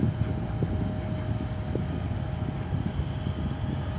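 Steady low outdoor rumble with a faint steady hum that stops near the end.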